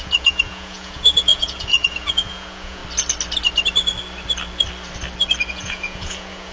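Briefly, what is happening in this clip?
Bald eagles calling.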